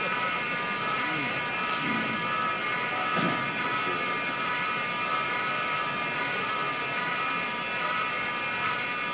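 Building fire alarm sounding a continuous, steady electric buzz.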